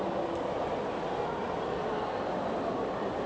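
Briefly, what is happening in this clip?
Steady, loud noise of a heavy downpour heard from behind a window, mixed with a low murmur of voices.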